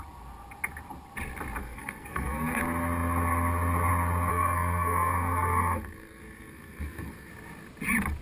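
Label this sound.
sail winch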